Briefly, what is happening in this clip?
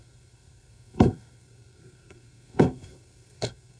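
Embroidery punch needle stabbing through fabric stretched tight on a frame.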